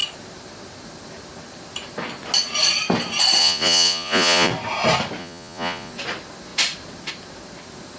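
A spatula and bowl knocking and scraping against a glass mixing bowl while cookie batter is poured in and stirred. It is a run of clinks and scrapes that starts about two seconds in, is densest in the middle, and thins to a few single knocks near the end.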